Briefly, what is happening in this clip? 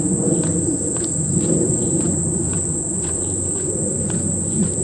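A steady, high-pitched insect drone with no break, over regular footsteps on a dirt track.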